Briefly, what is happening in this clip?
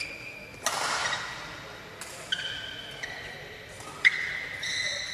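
Badminton rally.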